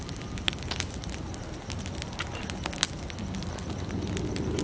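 A fire of rice straw and firewood burning, crackling with irregular sharp pops over a low steady rumble, one pop louder about three seconds in.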